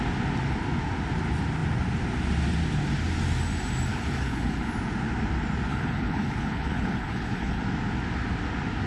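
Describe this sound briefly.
Steady traffic noise on a busy city avenue: a continuous wash of passing cars and buses, heaviest in the low rumble.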